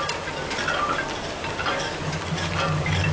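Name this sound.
chimes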